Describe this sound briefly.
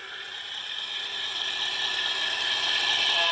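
Bachmann Davenport G-scale model locomotive rolling over trestle track with its cars, a clattering rattle that grows louder as the train comes closer.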